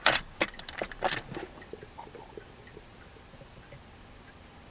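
A few sharp metallic clicks and clinks in quick succession, from tools and engine parts being handled in the engine bay, over in about a second and a half.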